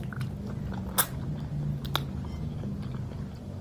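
A person biting and chewing a mouthful of food, quietly, with two sharp crunchy clicks, about a second in and again about two seconds in.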